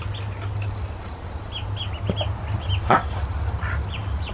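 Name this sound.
duck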